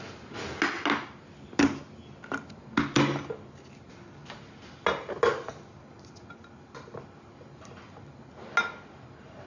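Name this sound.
dishes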